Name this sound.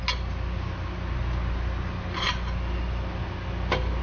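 exhaust pipe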